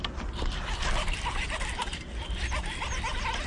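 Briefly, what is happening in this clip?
A rapid, irregular series of short chirping animal calls over a steady low rumble.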